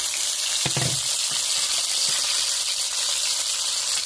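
Soy-sauce and vinegar marinade with onion slices poured into hot frying oil in a nonstick wok, sizzling steadily. Two dull knocks come at the start and about a second in.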